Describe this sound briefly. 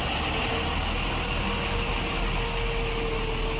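A heavy truck's engine running as the truck rolls slowly past, a steady low rumble.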